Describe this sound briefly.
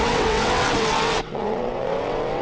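Burnout cars on a skid pad.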